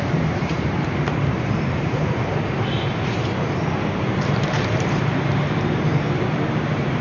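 Steady road-traffic rumble with a low hum underneath and a few faint ticks.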